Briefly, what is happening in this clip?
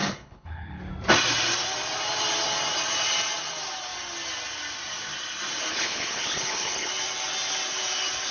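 Handheld power tool cutting plywood.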